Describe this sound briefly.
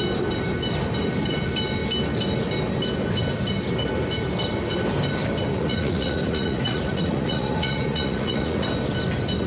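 Grain hopper wagons rolling through a level crossing: a steady rumble with occasional wheel knocks. Throughout, the crossing's McKenzie & Holland teardrop bell rings in quick, even strokes, as it does while the gates are down.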